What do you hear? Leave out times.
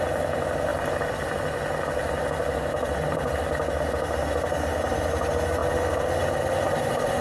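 Homemade axial flux electric motor spinning its steel rotor plate on a steady run, slowly speeding up and growing louder, with a whir and some vibration. The rotor has been balanced with added weights but is still slightly out of balance.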